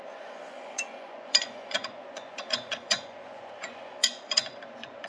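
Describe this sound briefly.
Irregular sharp metallic clicks and clinks of a wrench and valve gear as a Yamaha G2 golf cart engine is turned over by hand to check the valves, over a steady background hum.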